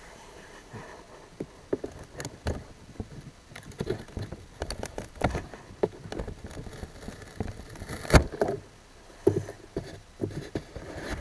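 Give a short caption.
Handling noise on a small onboard camera in a foam model jet: scattered light clicks and rubbing.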